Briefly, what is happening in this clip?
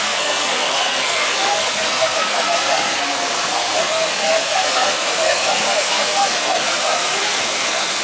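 White water rushing steadily over and between rock channels of a waterfall.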